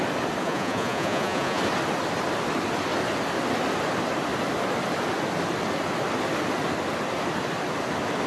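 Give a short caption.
Loud, steady rush of white water, the sound of a waterfall or rapids heard up close.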